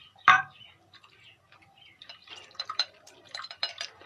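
Milk poured from a glass bowl into a glass dish of cut fruit: one sharp knock about half a second in, then a run of small irregular drips and splashes.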